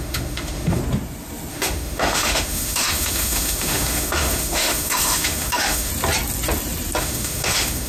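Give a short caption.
Onions, carrots and herbs frying in olive oil in a pan, sizzling steadily.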